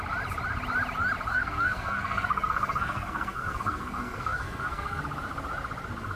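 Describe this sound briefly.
Emergency vehicle siren in yelp mode.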